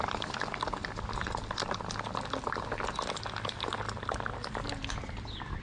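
Hot soapy water with a paint-stripper-coated hinge in it, fizzing and crackling with many small popping bubbles.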